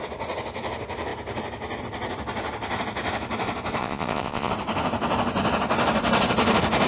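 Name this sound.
steam locomotive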